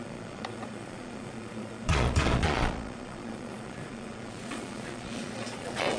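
Three quick, loud knocks on a door about two seconds in, followed by a fainter single thump a few seconds later, over a low steady room hum.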